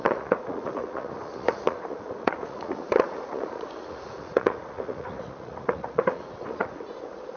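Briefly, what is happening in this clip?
Fireworks going off across a city: a steady wash of distant bangs and crackle.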